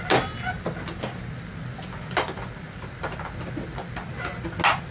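A few sharp clicks and light knocks as a Panasonic Toughbook CF-53 laptop is handled on a table: two close together at the very start, one about two seconds in, and one near the end, with little else between.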